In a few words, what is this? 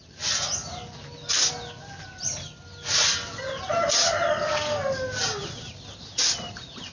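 shovel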